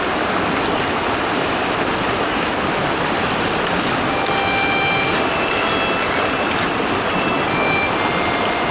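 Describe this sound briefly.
Steady rushing of a river flowing over stones.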